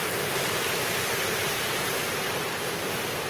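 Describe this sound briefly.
Wind rushing steadily through snow-covered evergreen treetops, a continuous surf-like hiss with no pitch.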